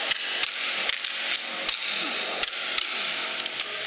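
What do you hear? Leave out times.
Metal practice rods standing in for lightsabers clacking together in a fast sword-fight rehearsal.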